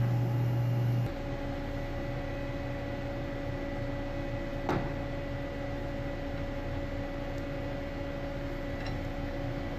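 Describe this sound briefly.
Steady machine hum with a few held tones.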